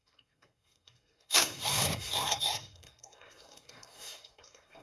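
Cordless power ratchet spinning a fastener under the car. It runs softly from about half a second in, then runs harder for about a second and a half, loosening a bolt at the transmission to drain its fluid.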